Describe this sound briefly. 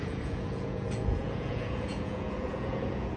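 Heavy diesel engines of large off-road dump trucks running steadily at a distance, a low, even engine drone.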